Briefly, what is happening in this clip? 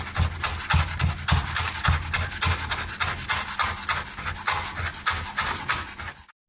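Chef's knife chopping fresh parsley on a wooden cutting board: a few separate cuts.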